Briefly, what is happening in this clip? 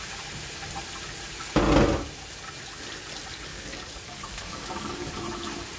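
Chicken breasts sizzling steadily in hot olive oil in a frying pan.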